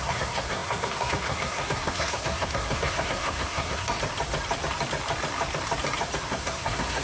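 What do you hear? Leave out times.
Jensen 75 toy steam engine running fast under a full head of steam, a steady rapid mechanical clatter of its piston and crank, with the whir of the belts and line shafts it drives.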